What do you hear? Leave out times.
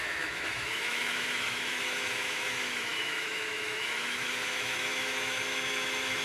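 Kitchen blender making a smoothie: a few light clicks and knocks.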